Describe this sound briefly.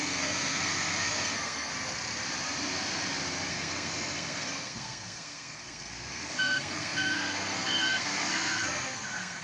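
Diesel engine of an XCMG wheel loader working a sand pile, its engine note rising and falling again and again as it drives and lifts its bucket.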